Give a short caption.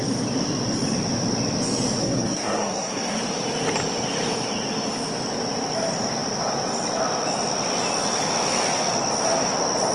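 Steady high-pitched drone of an insect chorus.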